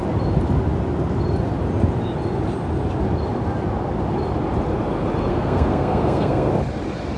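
City street traffic: a steady rumble of passing vehicles that drops away suddenly about six and a half seconds in.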